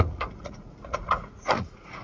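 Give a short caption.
Irregular knocks and clicks inside a car cabin over a low engine rumble.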